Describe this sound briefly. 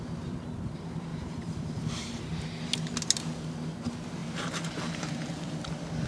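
Caulking gun laying a bead of MS-60 sealant along a caravan locker hatch seal: a few short sharp clicks from the gun, over a faint steady low hum.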